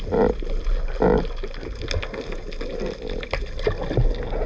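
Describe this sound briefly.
Muffled underwater sound picked up through a camera housing: water moving and sloshing over a constant low rumble.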